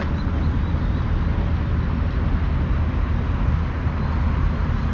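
Outdoor background noise: a steady low rumble with a faint even hiss above it.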